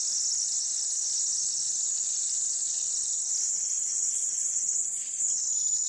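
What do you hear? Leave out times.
Gas torch burning with a steady, high-pitched hiss while heating the work for silver soldering.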